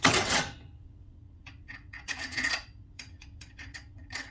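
Thin 16-gauge sheet metal being handled and set down on a bench. There is a loud metallic rattle about a quarter-second in, then a cluster of light clinks and taps around the middle and again near the end.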